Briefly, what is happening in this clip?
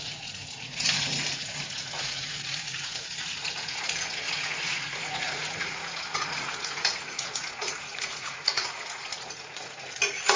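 Beaten egg and pieces of wajik (sweet sticky-rice cake) sizzling in hot oil in a frying pan, the sizzle starting suddenly as the egg hits the oil. A wooden spatula scrapes and knocks against the pan now and then.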